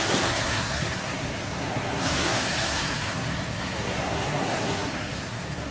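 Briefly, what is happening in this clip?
Open water washing and lapping around a small boat.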